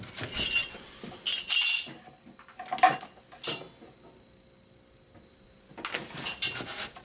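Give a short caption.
A few knocks and clatter of wood being handled.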